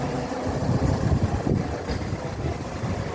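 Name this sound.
engine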